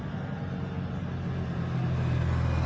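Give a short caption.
Traffic on a road.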